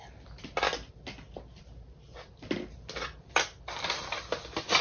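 Hands handling folded cardstock and small metal paper clamps: scattered rustles, taps and clicks, a few sharper than the rest.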